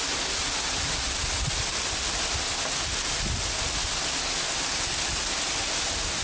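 Hail coming down hard: a steady, dense hiss of hailstones pelting the ground and plants, with a few brief low thumps between about a half and three and a half seconds in.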